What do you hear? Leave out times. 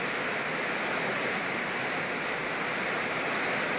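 Heavy rain pouring down steadily onto a wet paved road, grass and puddles: a dense, even rush of falling water with no letup.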